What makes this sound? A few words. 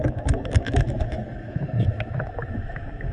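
diver bubbles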